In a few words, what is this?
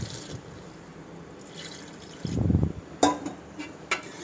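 pouring water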